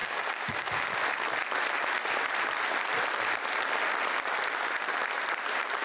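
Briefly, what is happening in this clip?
A large theatre audience applauding: many hands clapping together in a dense, steady patter that holds at one level throughout.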